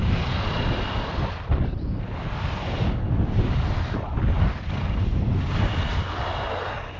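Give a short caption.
Skis carving and scraping over hard-packed piste snow, a hiss that swells and fades several times with the turns, over a low rumble of wind on the action camera's microphone.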